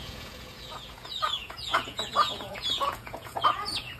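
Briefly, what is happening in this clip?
A flock of chickens, including a rooster, hens and chicks, clucking and calling busily while being fed.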